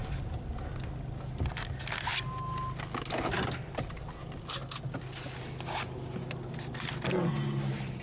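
Car engine running at low speed, heard from inside the cabin, with scattered clicks and knocks and a brief high tone about two seconds in.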